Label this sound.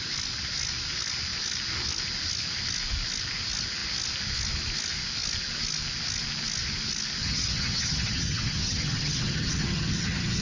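insect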